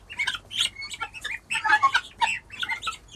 Soundscapes > Nature
Pintades Donzy Le National 2
A bunch of guinea fowls emitting their strange chuckles. Recorded at Donzy-Le-National, Bourgogne, France, may 2025 EM272 mics, mono-ish recording.
pintade, guinea-fowl, chuckle, farm